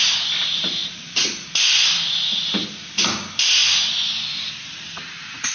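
Pneumatic pop-rivet gun setting rivets into a plastic rocker panel cover: repeated bursts of air hiss, five or six in all, with a few sharp clicks between them.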